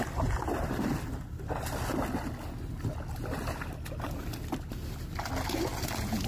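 A hooked Chinook salmon thrashing at the surface close to the bank, splashing and sloshing the water in irregular bursts.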